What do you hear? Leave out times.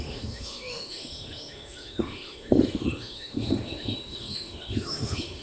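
Small birds chirping and twittering in a busy, overlapping chorus of short high calls, with a few short soft knocks.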